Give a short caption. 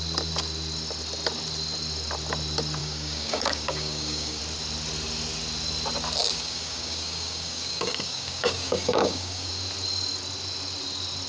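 Screwdriver and pick clicking and knocking against the plastic primer bulb and carburetor parts of a gas leaf blower as the bulb is pried out. The clicks are scattered.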